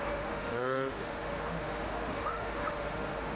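A steady machine hum with intermittent voices of people talking over it.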